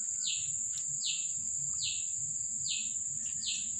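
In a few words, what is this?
insects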